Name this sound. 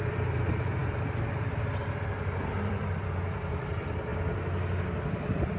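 wheel loader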